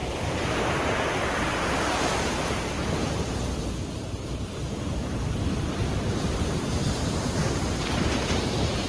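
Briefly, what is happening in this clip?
Sea waves surging and washing ashore, with wind buffeting the microphone; the wash swells louder a few times.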